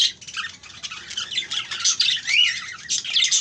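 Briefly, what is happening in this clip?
Budgerigars chattering, a continuous string of quick, short, high chirps and squawks.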